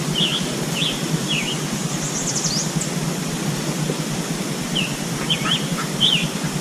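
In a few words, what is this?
songbird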